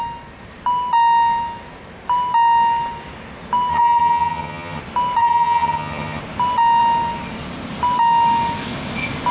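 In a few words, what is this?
level crossing bell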